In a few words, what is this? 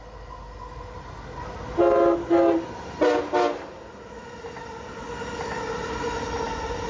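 train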